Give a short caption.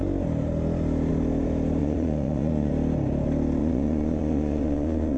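Beta 390 RR-S dual-sport motorcycle's single-cylinder four-stroke engine under way, its pitch repeatedly climbing as the throttle opens and falling back at each shift or roll-off.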